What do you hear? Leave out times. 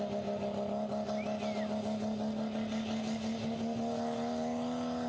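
1998 Dodge Ram pulling truck's diesel engine at full throttle, dragging the weight-transfer sled.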